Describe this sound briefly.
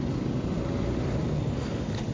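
Motorcycle engine running steadily under way, a constant low hum with road noise.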